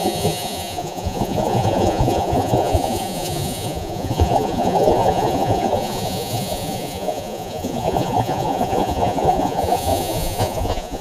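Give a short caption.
Scuba diver breathing through a regulator, heard underwater.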